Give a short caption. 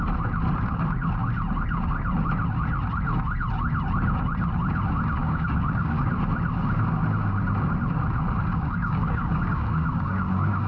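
Can-Am Maverick X3's turbocharged three-cylinder engine running hard, its pitch stepping up and down with the throttle, with a steady high whine over it.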